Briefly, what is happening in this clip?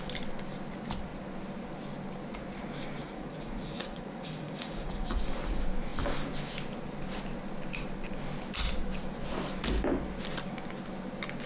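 Irregular small clicks, snaps and scraping of a Nokia N93's plastic housing parts being pried and pulled apart by hand.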